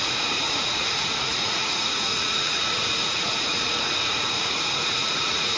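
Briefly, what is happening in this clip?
F-35 fighter's F135 jet engine running with a steady, high-pitched whine over a loud rush of noise.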